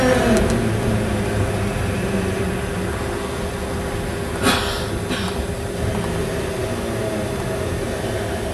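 Tatra T6A5 tram running along the track, heard from on board: the motor whine slides down in pitch in the first second, then settles into a steady hum over the low rumble of the wheels on the rails. There are two short hisses a little past halfway.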